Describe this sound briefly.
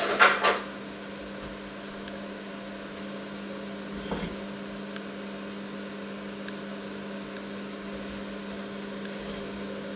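Scattered knocks and clinks of kitchen pots, dishes and utensils being handled.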